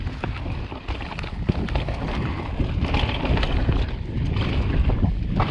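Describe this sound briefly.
Mountain bike riding down a dirt singletrack: wind rumbling on the bike-mounted camera's microphone, tyres on dirt and leaf litter, and frequent short rattles and knocks from the bike over bumps and rocks.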